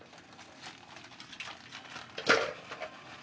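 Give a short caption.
A bag of brown sugar rustling and crinkling as it is handled and poured from.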